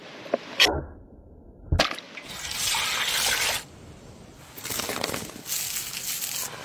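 A cleaver chopping through potatoes on a wooden board: a few sharp strikes in the first two seconds. Then a rushing hiss comes twice, a second or more each time.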